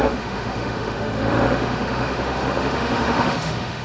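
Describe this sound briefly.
Diesel engine of a Tatra 6x6 trial truck running steadily under load as the truck crawls up a steep dirt mound.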